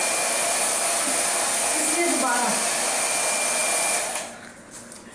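Handheld electric hair dryer blowing steadily, a rushing air noise with a constant high whine, which dies away about four seconds in.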